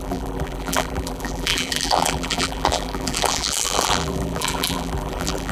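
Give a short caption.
Metal screw bands being twisted onto glass canning jars, with irregular clinks and short scrapes of metal on glass as the jars are handled.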